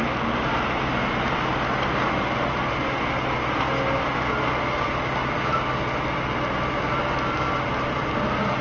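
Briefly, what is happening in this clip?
Steady background rumble of a busy railway station and construction site, with a low, even machine hum underneath.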